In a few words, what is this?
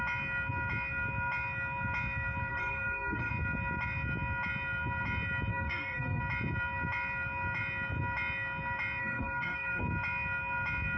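crossing bell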